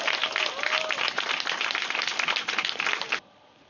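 A crowd applauding with dense clapping, cut off abruptly about three and a half seconds in.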